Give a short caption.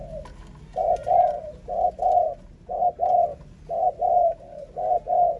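Spotted doves cooing.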